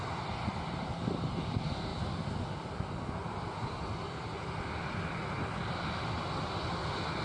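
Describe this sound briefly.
Jet engines of Airbus A320-family airliners taxiing at low thrust: a steady turbofan whine over a broad rumble.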